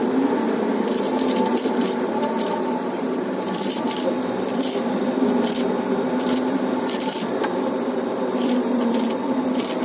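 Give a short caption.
3x3 speed cube being turned quickly by hand. Its plastic layers make irregular runs of sharp clicks and clacks over a steady background hum.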